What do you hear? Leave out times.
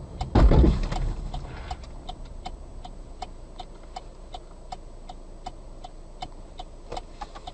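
Dashcam audio from inside a car.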